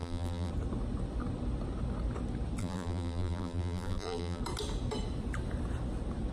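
Chewing with the mouth closed over a steady low hum, then three or four quick clinks a little over three and a half seconds in as a metal spoon and fork are laid down on a ceramic plate.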